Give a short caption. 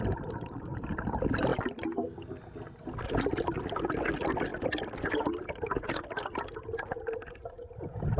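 Scuba diver breathing through a regulator underwater.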